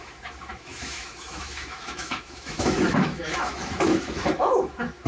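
A pet animal whining in several short cries in the second half, the loudest about two and a half seconds in, over the rustle of cardboard boxes being unpacked.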